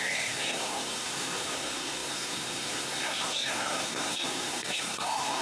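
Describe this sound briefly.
A man whispering quietly close to the microphone, with a few faint clicks.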